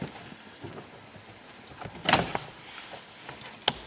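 Handwork on a car's glovebox mountings under the dashboard: low-level handling and rattling of the fasteners and plastic trim, with a loud sharp knock about two seconds in and another sharp click near the end.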